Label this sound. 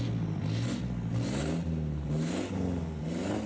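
truck exhaust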